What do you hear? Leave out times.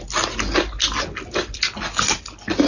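Crisp crunching bites into raw red bell pepper, with chewing.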